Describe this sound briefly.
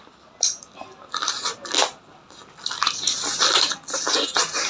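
Close-miked eating of spiced chicken feet: wet chewing, biting and crunching in short irregular clicks and crackles.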